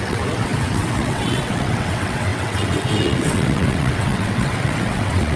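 Road traffic: cars and vans passing, with a steady mix of engine hum and tyre noise. It cuts off abruptly near the end.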